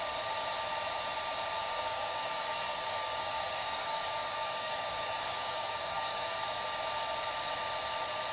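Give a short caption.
Handheld hair dryer running steadily, blowing on a latex mask to dry the liquid latex.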